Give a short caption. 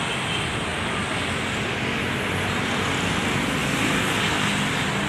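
Steady road-traffic noise: a continuous wash of passing vehicles with a low engine hum under it.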